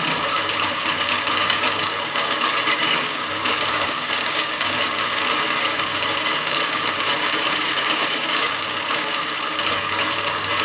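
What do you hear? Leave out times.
Electric drill press running with its bit bearing down on a steel piece.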